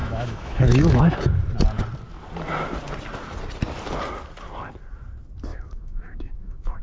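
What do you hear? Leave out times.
Footsteps crunching through dry leaf litter and a body pushing through dry, twiggy brush, with irregular crackling and rustling of leaves and snapping twigs. Low voices come in briefly in places.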